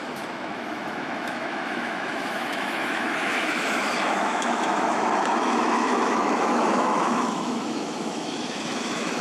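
Distant engine noise of a passing vehicle, swelling over several seconds and dropping away about seven and a half seconds in, with a few faint high clicks.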